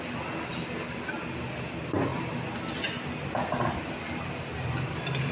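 Tableware clatter at a dining table: one sharp knock about one and a half seconds in, a second short clatter over a second later, and a few light clinks.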